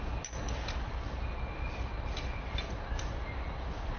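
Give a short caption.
Small irregular metallic clicks and clinks of a wrench working the mounting bolts and metal parts while an air compressor is fitted to a diesel engine block, over a steady low hum.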